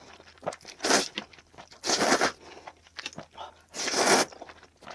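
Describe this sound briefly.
Close-miked eating of Buldak spicy stir-fried instant noodles, played back sped up: a run of quick chewing and mouth sounds.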